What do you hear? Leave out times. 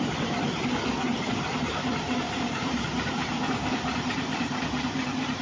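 HBU-20 diesel-electric locomotive rolling slowly past, its diesel engine running with a steady hum.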